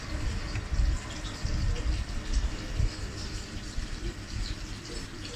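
Water running and gurgling in a fish tank, with an uneven low rumble and small scattered ticks.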